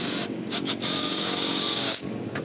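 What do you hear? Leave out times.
Milwaukee impact driver with a hex nut-driver bit driving a self-drilling hex head screw through a bracket into a steel fence pole.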